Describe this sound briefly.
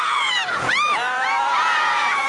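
Riders on a river rapids raft ride crying out.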